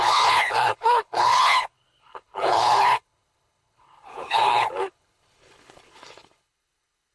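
Goose honking: a quick run of about four honks, then two single honks a second or two apart.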